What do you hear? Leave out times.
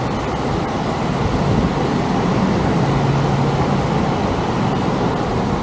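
Steady low rumble of distant road traffic.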